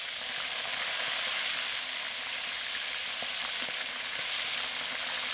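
Banded bullfrogs deep-frying in hot oil in an aluminium wok, sizzling steadily while a metal spatula stirs them through the oil. A couple of light clicks of the spatula against the pan come about three and a half seconds in.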